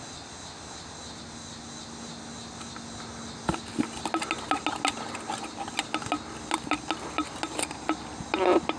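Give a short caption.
A steady chorus of insects chirring in the background.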